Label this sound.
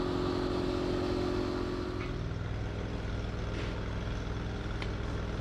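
welding arc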